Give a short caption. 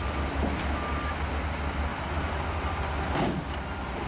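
Heavy diesel engines running steadily as a dump truck tips its load of rock and a crawler bulldozer works nearby.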